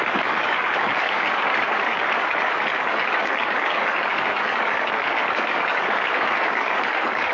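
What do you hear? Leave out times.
A cinema audience applauding as the film ends.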